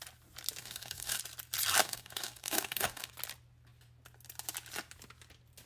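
Foil wrapper of a baseball card pack being torn open and crinkled: a run of crackling rustles over about three seconds, loudest in the middle, then a few lighter rustles and clicks.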